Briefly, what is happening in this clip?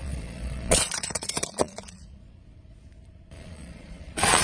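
Car tyre rolling over and crushing toys and objects.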